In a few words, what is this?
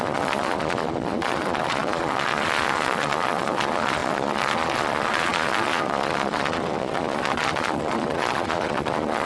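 train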